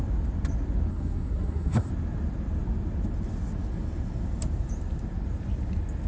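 Steady low rumble of road vehicles driving past, heard from inside a car, with one sharp click about one and a half seconds in.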